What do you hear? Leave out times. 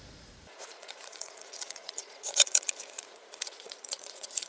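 Clear plastic blister tray and cardboard box insert being handled and pulled out of a toy box.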